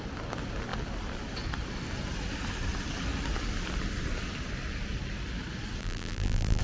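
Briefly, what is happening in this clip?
City street ambience in light rain.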